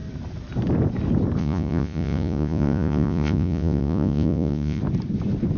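Wind buffeting the microphone: a low rumble that picks up about half a second in and carries on.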